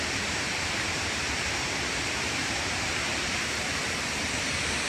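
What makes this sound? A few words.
waterfall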